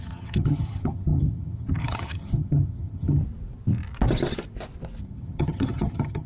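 Irregular light knocks and scrapes against cardboard, with a sharper knock about four and a half seconds in, then a steady low hum near the end.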